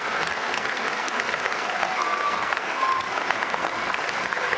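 Audience applauding, with steady, dense clapping throughout.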